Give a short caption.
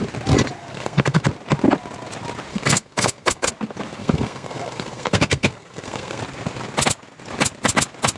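Makita nail gun firing nails through a plywood strip into a speaker cabinet: sharp shots, some single and some in quick runs of three to five.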